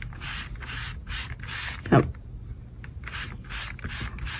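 Oil-soaked foam sponge rubbing back and forth over a sheet of copy paper, a faint scrubbing stroke about twice a second, with a short pause midway. A brief falling sound about two seconds in.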